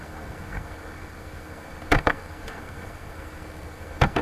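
Sharp clicks in pairs, one pair about two seconds in and another near the end, over a steady low hum.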